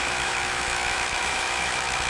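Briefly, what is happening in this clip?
Ryobi brushless cordless impact driver hammering without a break as it drives a 10-inch, 3/4-inch lag screw into timber with no pilot hole.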